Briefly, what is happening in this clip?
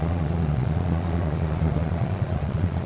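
Steady low drone of motor vehicle engines running, with a few faint knocks.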